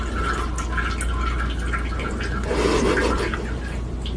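A cat urinating into toilet bowl water from the seat rim: a faint trickle with small drips, over a steady low hum.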